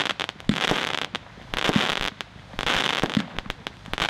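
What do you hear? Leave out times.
Panda 'Bagua' firework cake firing: a quick run of sharp shots.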